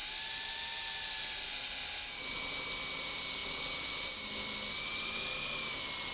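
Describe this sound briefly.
Power drill with a one-inch hole saw cutting through the steel wall of an offset smoker.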